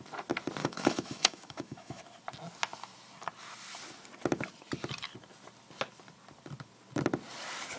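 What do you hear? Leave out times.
Fingernails tapping and scratching on glossy magazine pages: rapid irregular taps mixed with longer scratchy rustles of the paper.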